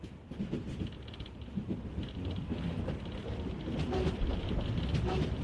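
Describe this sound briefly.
Berlin U-Bahn small-profile train passing close by on a steel truss viaduct, its wheels clacking in a regular rhythm over rail joints and points under a heavy running rumble.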